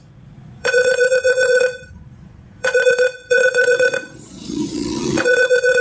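Simulated buzzer of an Arduino alarm clock in Proteus beeping, the alarm going off: the Arduino switches it on and off to give about one-second bursts of rapid, pulsing beeps, repeating every couple of seconds.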